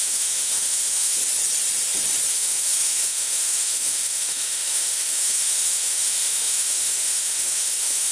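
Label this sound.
frying food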